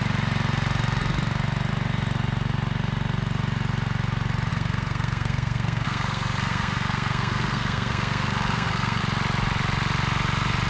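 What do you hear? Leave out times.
Simplicity 2010 garden tractor's engine running steadily under load as it pulls a cultivator through dry soil.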